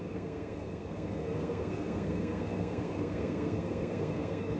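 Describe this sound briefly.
Puffed-rice (muri) making machine running, its rotating drum turning with rice grains tumbling inside and pouring out through the mesh screen: a steady mechanical hum with a rustling clatter of grain.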